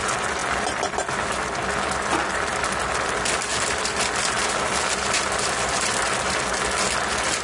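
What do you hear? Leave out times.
Pork slices and mushrooms boiling in a brown sauce in a stainless steel pot.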